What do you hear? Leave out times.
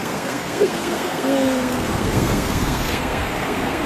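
Fast mountain river rushing over rocks, heard close up.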